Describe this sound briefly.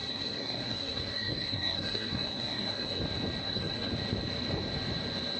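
Pet-food extruder production line running.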